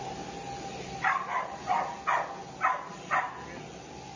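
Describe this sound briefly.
Electric sheep-shearing handpiece running steadily as a ewe is shorn.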